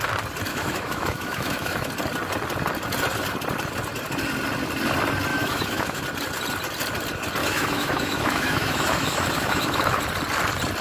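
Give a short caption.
1967 Pannonia P10's 250 cc single-cylinder two-stroke engine running under way.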